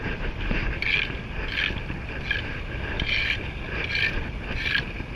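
Footsteps of a person walking in sneakers on wet, gritty pavement, a short scuff with each step, at a steady walking pace over a low rumble.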